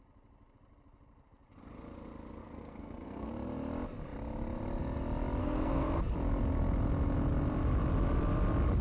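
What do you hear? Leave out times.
Honda XL600R's 589cc single-cylinder engine ticking over quietly.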